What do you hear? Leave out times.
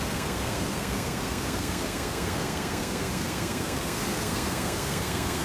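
Waterfall pouring through an enclosed rock gorge: a loud, steady roar of rushing water.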